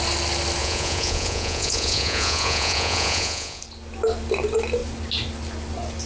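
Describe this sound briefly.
Batter-coated potato-and-chicken snacks deep-frying in hot oil.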